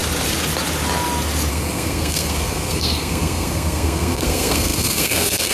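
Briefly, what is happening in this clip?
Citrus leaves rustling, with a few light clicks and snaps, as a hand reaches into a kumquat tree's branches, over a steady low background hum.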